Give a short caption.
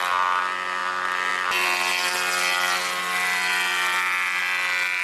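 Woodworking power tools running, among them a wood planer cutting boards, heard as a steady machine whine with shifting pitch.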